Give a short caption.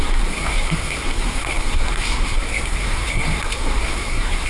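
Mountain bike riding over dirt singletrack, heard from a helmet-mounted GoPro HD.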